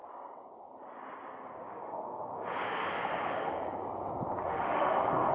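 Black Hawk-type helicopter approaching low, its rotor and turbine noise a rushing sound that grows steadily louder. A brief click at the very start.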